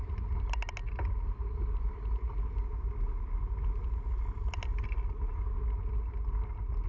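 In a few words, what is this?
wind noise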